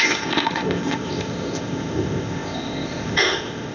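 Steel socket and extension clinking onto a propeller bolt head, then a click-type torque wrench clicking twice near the end as the bolt reaches its set torque.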